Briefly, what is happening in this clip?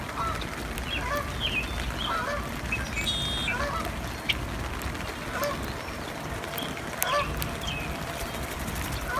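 Geese honking on and off, many short calls scattered through the time.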